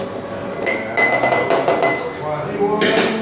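Glassware and metal bar tools clinking as a cocktail is made. A sharp clink with a ringing note about half a second in is followed by a quick run of clinks, and there is another clatter near the end.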